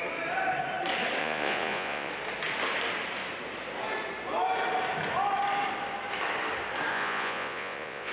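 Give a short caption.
Ice hockey game in an indoor rink: raised voices calling and shouting over sharp clacks and knocks of sticks and puck and thuds against the boards, echoing in a large hall.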